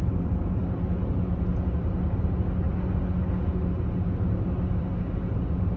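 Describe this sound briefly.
Steady low road and engine rumble of a car driving through a road tunnel, heard from inside the cabin, with a constant low hum.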